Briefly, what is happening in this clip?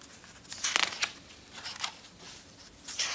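Hardcover picture book being opened and its pages turned by hand: faint paper and cover swishes.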